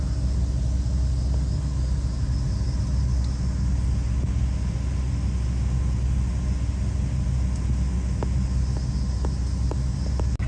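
Steady low mechanical rumble and hum, with a few faint clicks near the end.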